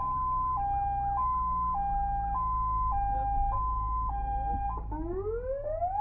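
Fire engine siren on an emergency run, heard from inside a fire engine's cab over the low rumble of the engine: a two-tone hi-lo pattern switching between a higher and a lower note about every half second. About four and a half seconds in it changes to a wail that rises steeply in pitch.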